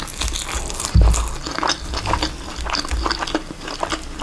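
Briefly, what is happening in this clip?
A person chewing a mouthful of sausage, mash and Yorkshire pudding close to the microphone: quiet, irregular wet clicks and soft crunches, with a few dull thumps.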